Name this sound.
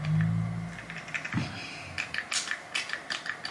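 pump bottle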